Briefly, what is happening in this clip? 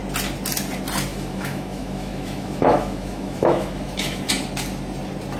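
Kitchen handling sounds.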